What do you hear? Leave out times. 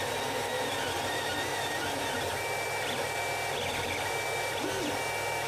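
Creality CR-10 3D printer printing: stepper motors whine in short tones that keep shifting pitch as the head moves, over the steady whir of the hotend's cooling fans.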